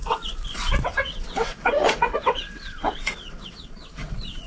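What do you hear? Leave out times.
Chickens clucking and calling in short, curved cries throughout, with scattered sharp clicks and knocks among them.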